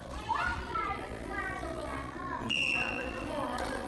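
Children's voices shouting and calling out in a large room. About two-thirds of the way in comes a sudden loud, high-pitched cry, held briefly.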